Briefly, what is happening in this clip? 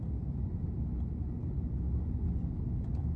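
Airbus A330 cabin noise during the takeoff roll: jet engines at takeoff thrust and a steady, loud rumble from the runway.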